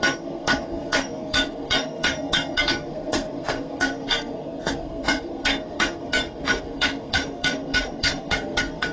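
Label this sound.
hammer on anvil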